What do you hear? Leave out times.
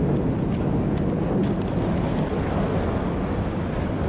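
Slow freight train rolling across a steel-girder railroad bridge, heard from underneath and beside it: a steady, loud rumble of the cars and wheels on the rails.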